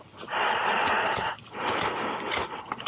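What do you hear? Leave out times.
Hoof knife paring the sole of a horse's hoof.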